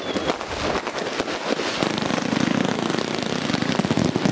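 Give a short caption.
Mandarin Fireworks Z-shape 30 mm cake (CZR-30-128) firing a rapid, dense barrage of shots and salute reports with crackling bursts.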